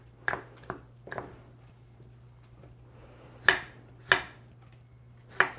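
Kitchen knife dicing radishes on a cutting board: about six separate knife strikes, spaced irregularly.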